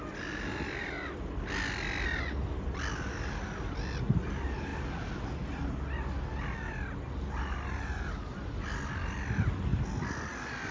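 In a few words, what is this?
bird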